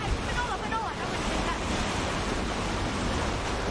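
Wind buffeting the microphone and water rushing past a moving passenger boat: a steady noisy rush with a low rumble underneath.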